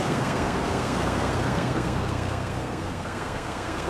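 Ocean surf washing and churning over jetty rocks: a steady rush of whitewater.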